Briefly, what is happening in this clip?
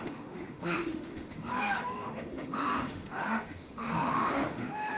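Geese calling.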